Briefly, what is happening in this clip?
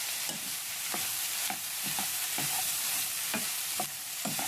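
Shredded cabbage, onion, egg and ham sizzling in a nonstick frying pan as they are stir-fried: a steady hiss with frequent, irregular clicks and taps of the stirring utensil against the pan.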